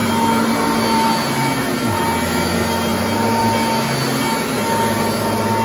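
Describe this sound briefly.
Sanitaire commercial upright vacuum cleaner running steadily while being pushed and pulled over thick frieze carpet. It gives a constant whine.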